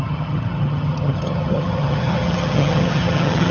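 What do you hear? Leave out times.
Airbus A330-200 airliner landing: its jet engines run as it touches down and rolls along the runway, the sound growing steadily louder as it nears, with a faint steady whine.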